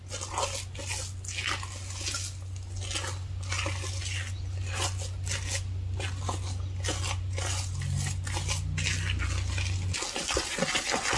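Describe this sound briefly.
Wooden spoon stirring and folding whipped cream into a thick peanut butter mixture in a glass bowl.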